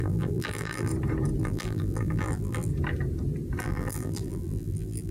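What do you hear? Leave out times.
Scattered light clicks and taps of wooden beads knocking against each other and the wooden desk as a cord is knotted by hand, over a low hum that fades away.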